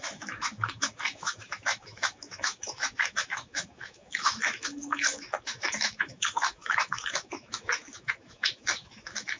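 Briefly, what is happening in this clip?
Close-miked mouth chewing of cooked leafy greens in curry sauce.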